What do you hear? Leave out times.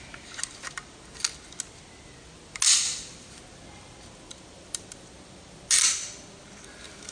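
Leica IIIf rangefinder camera worked by hand: many small mechanical clicks as its knob and shutter speed dial are turned.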